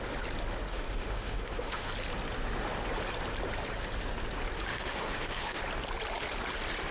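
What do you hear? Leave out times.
Water splashing and trickling steadily.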